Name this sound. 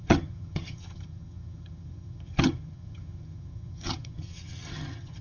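slime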